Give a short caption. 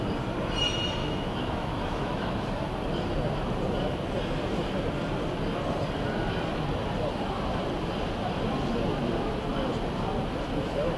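Busy exhibition-hall hubbub of many people talking at once.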